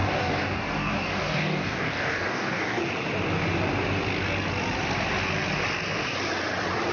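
MH-6/AH-6 Little Bird helicopters flying low overhead: loud, steady rotor and turbine engine noise with a low hum.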